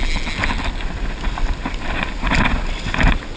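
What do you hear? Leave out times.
Wind rumbling on the microphone over flowing river water, broken by a few short sharp knocks.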